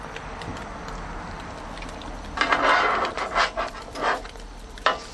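Beef bacon and eggs sizzling on a steel Blackstone griddle top. A metal spatula scrapes and chops across the griddle in a louder stretch from about two and a half to four and a half seconds in, then gives a single sharp clack near the end.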